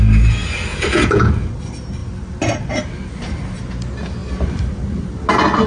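A dull thump, then sharp metal clinks and a louder rattle near the end, as the input shaft and rubber-coupler assembly of a Corvette torque tube is worked out of the tube.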